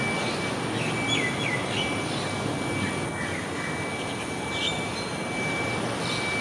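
Steady background noise of an urban park with scattered short chirps from small birds and a thin, steady high-pitched tone.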